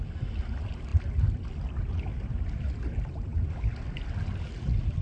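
Wind buffeting the microphone in an uneven low rumble out on open water, with faint splashing of water around a boat.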